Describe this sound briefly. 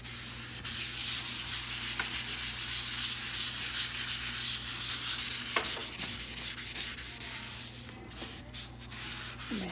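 A sponge scrubbing back and forth over a wet stainless steel stovetop, working the degreaser into stuck-on grease and grime, with a few brief pauses.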